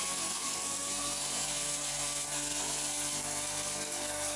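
Electric fodder crusher (drobilka) running steadily as alfalfa hay is fed into its hopper and shredded. It makes a constant motor whine over an even hiss.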